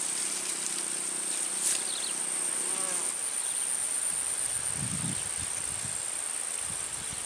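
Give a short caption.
Insects in the swamp grass buzzing with one steady, high-pitched, unbroken trill.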